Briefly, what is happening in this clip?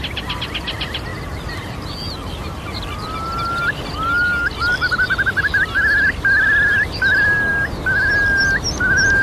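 Wadden Sea mudflat ambience: a flock of water birds and shorebirds calling.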